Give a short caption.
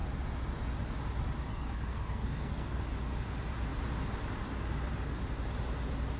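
City bus riding on the road, heard from inside the cabin.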